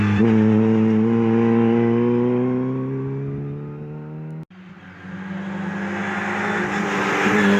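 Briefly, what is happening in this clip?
Rally car engines at full throttle on a stage. A car accelerates hard, its engine pitch climbing.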